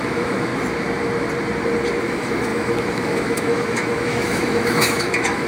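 Steady hum of an EKO all-electric servo press brake standing powered up in its run cycle, with a fixed mid-pitched tone. About three and a half to four and a half seconds in, a few light clicks and rattles as a thin sheet of metal is handled at the tooling.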